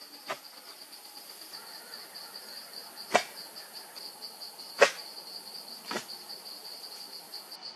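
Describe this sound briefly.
A wooden pole rammed down into the earth to set a hut post: five thuds at uneven intervals.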